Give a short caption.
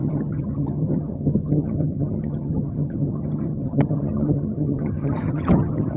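Sea water slapping and splashing against the hull of a small outrigger fishing boat in a choppy swell, in irregular splashes and knocks, with wind buffeting the microphone.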